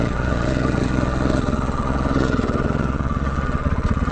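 Dirt bike engine running steadily as the bike rolls along slowly.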